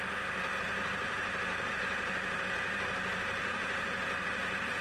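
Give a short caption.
Metal lathe running steadily as a turning tool takes a finishing pass along a metal tube's outer diameter: an even machine hum with a higher whine over it.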